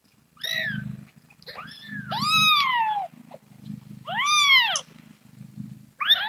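Kittens mewing: four or five short, high-pitched mews a second or two apart, each rising and then falling in pitch.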